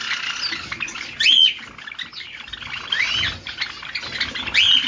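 A flock of Java sparrows chirping, with louder, sharper calls about one and a half, three and five seconds in, as the birds squabble while pairing up.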